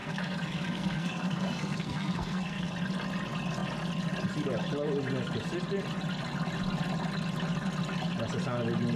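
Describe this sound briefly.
Intercooler coolant circulating through the open reservoir tank while the electric pump runs.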